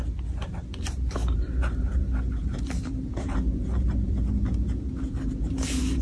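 Fountain pen nib writing on notebook paper: a run of short, light scratching strokes as a line of handwriting is written, over a faint steady hum.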